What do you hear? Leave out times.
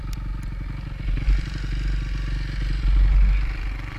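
Dirt bike engine revving up and down over and over as it is ridden hard through sand.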